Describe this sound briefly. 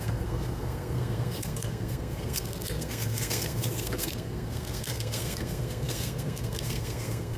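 Stiff, weathered watercolour sketchbook pages and a leather book cover being handled and turned: scattered dry paper rustles and crinkles with a few small taps, over a faint low hum.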